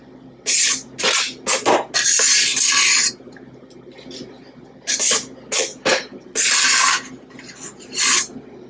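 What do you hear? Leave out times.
Metal offset spatula scraping and clicking against a stainless steel mixing bowl while scooping and spreading buttercream frosting: a run of short scrapes and clinks.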